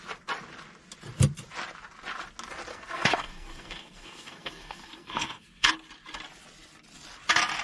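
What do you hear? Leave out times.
Rustling and scraping as a nylon inflatable sleeping pad and its groundsheet are handled and shifted over gravel, in irregular strokes.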